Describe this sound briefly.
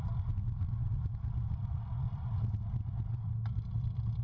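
Wind buffeting the microphone of a camera on a moving road bike: a steady low rumble, with tyre and road noise beneath it.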